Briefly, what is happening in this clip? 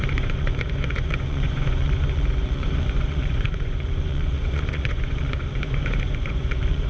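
Light helicopter in level flight, heard from inside the cabin: a steady engine and main-rotor drone with a fast, even beat from the blades.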